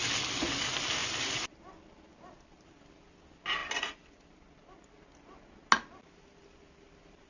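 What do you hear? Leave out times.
Ground beef with diced tomato frying in a pan, a steady loud sizzle with stirring scrapes and clicks.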